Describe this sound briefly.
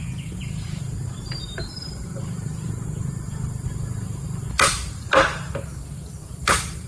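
Hammer blows on the wooden poles of a frame: a run of about nine sharp strikes, a short pause.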